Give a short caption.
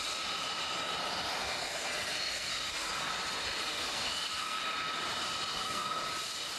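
Panavia Tornado's twin RB199 turbofans running at taxi power: a loud, steady jet whine with several high held tones over a rushing hiss.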